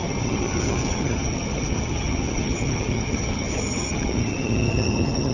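Night insects, crickets, trilling steadily as several continuous high tones at once, one more joining near the end. A low rumble swells briefly about four and a half seconds in.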